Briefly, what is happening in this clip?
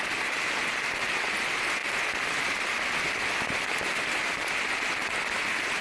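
Steady rain falling on forest foliage: an even hiss with scattered sharp drop ticks throughout.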